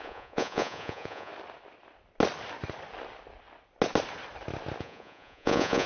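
PT559 Neon consumer firework firing: a series of sharp bangs as its shots launch and burst overhead, each followed by a fading hiss. The bangs come as a pair about half a second in, a single one a little later, another pair past the middle, and a quick cluster of four near the end.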